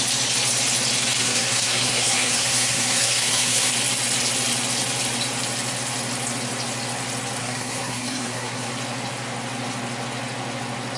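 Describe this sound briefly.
Chicken wings frying in a stainless steel skillet on a gas range: a steady sizzle over a constant low hum.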